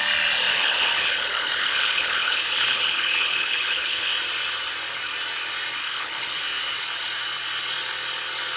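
Cordless impact wrench running steadily on a bolt under a car.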